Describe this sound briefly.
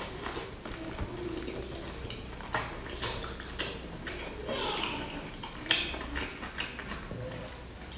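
Chewing of soft boiled dumplings, with chopsticks clicking against a glass dipping-sauce bowl.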